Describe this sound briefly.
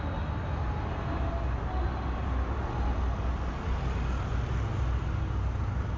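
Steady low rumbling outdoor noise with no firework bursts.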